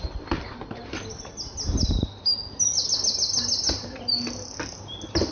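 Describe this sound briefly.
Small birds chirping.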